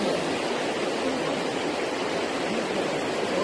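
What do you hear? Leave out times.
Steady rush of falling water from the cascades of Towangseong Falls spilling down the rock gorge.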